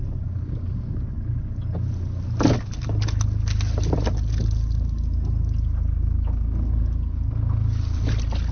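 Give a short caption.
A shrimp cast net being handled on a boat deck: water dripping and small clicks and crackles as the wet net and its lead line are gathered and lifted.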